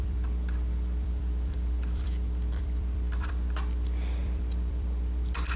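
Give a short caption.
Small clicks and taps of hands working a metal needle through the woven end of a paracord bracelet.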